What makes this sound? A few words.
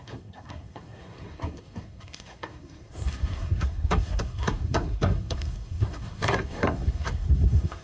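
knocking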